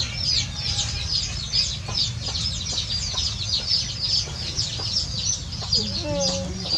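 Birds chirping in a rapid, continuous chatter of short, high, falling calls, several a second, over a steady low background hum.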